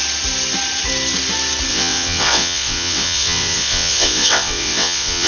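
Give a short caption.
Diced carrots and green chillies sizzling as they fry in hot oil in a steel pot, with a steel spoon stirring and now and then clinking and scraping against the pot.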